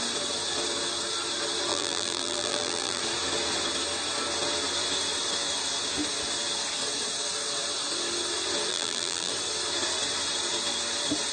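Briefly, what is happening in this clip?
Large sawmill band saw running steadily without cutting, a constant machine whine and hiss, with a couple of faint knocks.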